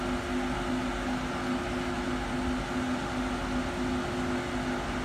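Steady machine hum with a low drone that pulses about two and a half times a second and a steady tone just above it.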